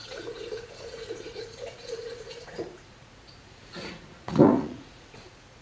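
Liquid poured from a rectangular metal can into a glass jar of automotive paint: a steady pour lasting about two and a half seconds. A click and a knock follow, then a louder clunk about four and a half seconds in.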